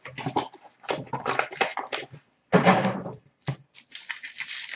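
Hands handling hockey card packs on a glass counter: scattered taps and crinkles, then a longer rustle about three and a half seconds in as a pack is torn open.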